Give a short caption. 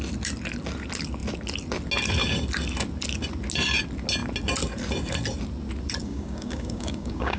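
Close-miked crunching and chewing of pieces of crunchy Nacho Cheese Doritos taco shell, in many short, irregular crunches.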